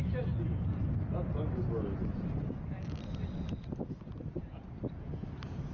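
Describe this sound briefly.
Steady low rumble of the Thunderbirds' F-16 jet formation at a distance, mixed with wind on the microphone and faint crowd voices.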